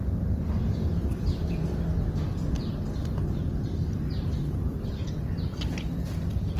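A cat chewing on a fish, with small crisp crunching sounds, over a steady low hum, with brief bird chirps scattered through.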